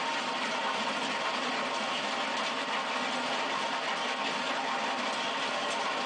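Simex T600 wheel cutter on a Mustang 2076 turbo skid steer grinding a trench into concrete, a steady, even grinding over the skid steer's engine running under load.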